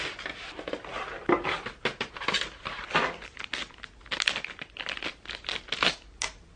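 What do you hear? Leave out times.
Paper and clear plastic packaging being handled, rustling and crinkling, with many sharp clicks and taps.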